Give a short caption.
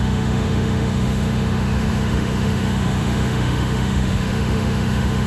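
Pressure washer engine running steadily with an even drone.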